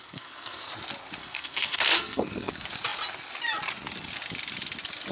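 Mountain bike tyres rolling and crunching over the packed gravel of a pumptrack, with scattered knocks. About one and a half seconds in there is a loud rush of tyre noise as a rider passes close. A quick run of short falling chirps comes a little later.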